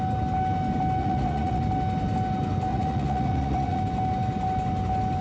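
Level-crossing warning alarm sounding a steady high tone with faint regular pulses about twice a second. Under it is the low rumble of an ex-Tokyo Metro 6000-series electric commuter train running through the crossing, and of motorcycles waiting at the barrier.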